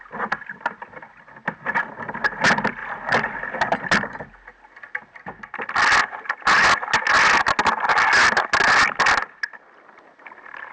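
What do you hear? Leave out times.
Choppy sea water splashing and slapping against the hull of a sit-on-top fishing kayak as it is paddled.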